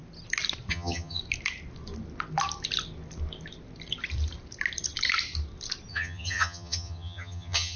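A hand squeezing and kneading raw chicken breast in a glass bowl of salt-and-baking-soda brine: irregular small splashes, drips and squelches of water, with soft low thumps every second or so. The splashing thins out over the last couple of seconds.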